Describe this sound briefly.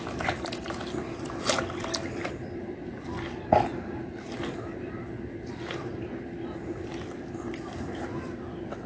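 Plastic gold pan being swirled and tilted in a tub of water to wash off pay dirt: faint water sloshing with scattered clicks of gravel and small stones knocking in the pan, over a steady low hum.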